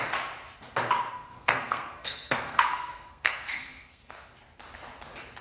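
Table tennis rally: the ball clicking back and forth off paddles and bouncing on a wooden table top, about a dozen hits at roughly two a second, some bounces leaving a short ring. The hits grow quieter near the end.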